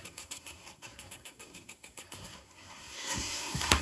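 Vesna-202 portable cassette recorder being handled: a run of faint, rapid ticks, several a second, then louder clicks and knocks near the end as its piano-key buttons are pressed.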